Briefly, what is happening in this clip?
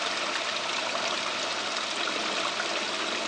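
Steady rush and trickle of running water from a backyard water feature, with a faint tick a couple of times.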